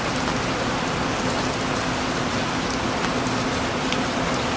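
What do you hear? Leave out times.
Steady rain falling, with scattered drops ticking against window glass.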